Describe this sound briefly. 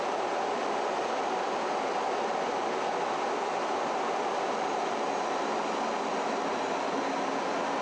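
Steady aircraft engine and airflow roar heard from inside an aircraft cabin.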